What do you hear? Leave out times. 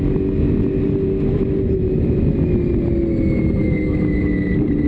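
Race car engine heard from inside the cockpit under hard acceleration.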